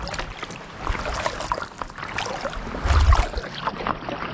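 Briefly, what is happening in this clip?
Paddle strokes in lake water from a stand-up paddleboard.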